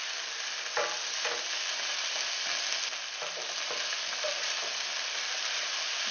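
Whole spices, garlic cloves and green chillies sizzling steadily in hot oil in a nonstick pan, with a wooden spatula stirring and knocking against the pan now and then.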